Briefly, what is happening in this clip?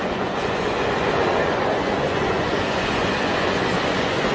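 Freight train of open wagons hauled by a Škoda class 44 electric locomotive passing at speed.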